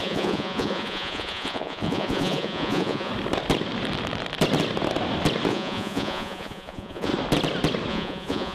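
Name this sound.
fireworks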